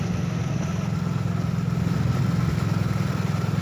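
An engine idling steadily, with a low hum and a fast, even pulse.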